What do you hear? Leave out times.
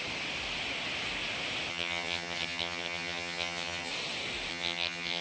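Steady loud rush of a river in flood pouring over rocky falls and rapids, a continuous hiss of white water.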